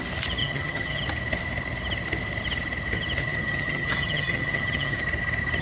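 Night insects: a steady high-pitched trill with short higher chirps repeating every second or so, over a low rumbling noise.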